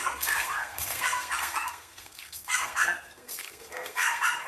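Dog barking repeatedly in short bouts.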